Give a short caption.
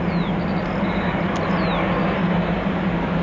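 Airbus A350 on final approach with gear down.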